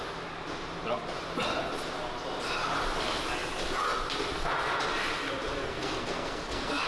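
One heavy thud about one and a half seconds in, the weight plates of a plate-loaded gym machine being set down at the end of a set, with voices talking around it.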